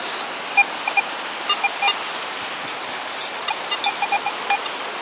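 Garrett AT Pro metal detector giving short, irregular beeps at a couple of different pitches as a scoop of sand is passed over its coil, responding to a small piece of foil. A steady hiss runs underneath.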